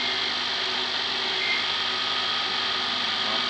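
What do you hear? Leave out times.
Electric-motor-driven stainless-steel colloid mill, a chili and peanut butter grinding machine, running steadily: a constant hum under a high, even hiss.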